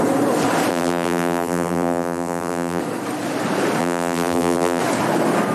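Ocean surf on a beach: waves breaking and washing up the shore as a continuous rush that swells and eases every few seconds.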